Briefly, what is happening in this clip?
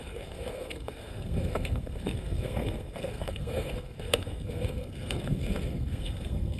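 Cross-country skis swishing over a snow-covered track and ski poles planting, under a low rumble on the camera's microphone.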